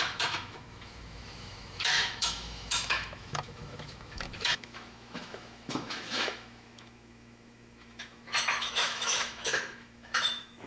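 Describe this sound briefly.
Irregular metallic clinks and taps from hand work on a wagon part's iron fittings at a workbench, some coming in quick little runs, with a quieter pause late on.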